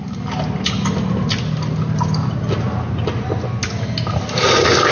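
Mouth sounds of someone eating a fresh peeled pineapple: scattered small clicks of chewing, then a louder bite into the fruit about four and a half seconds in.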